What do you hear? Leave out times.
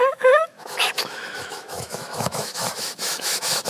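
Rustling and rubbing of clothing and hands as a baby monkey is held and handled, with scattered light clicks and knocks.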